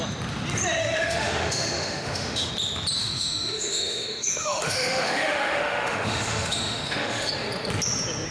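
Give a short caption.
Indoor basketball game: a basketball dribbled on a hardwood gym floor, with sneaker squeaks and players' voices calling out, all echoing in the gym.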